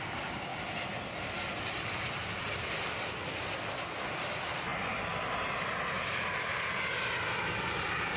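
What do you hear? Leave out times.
Boeing twin-engine jet airliners, 777s among them, passing low overhead on landing approach one after another. The jet engines run with a whining tone that sweeps down in pitch as each aircraft goes over, and abrupt cuts join one aircraft to the next.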